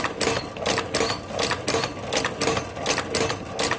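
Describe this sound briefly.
Wire-forming ring-making machine running, its slides and tooling cycling in a fast, even mechanical clatter as it forms small wire rings.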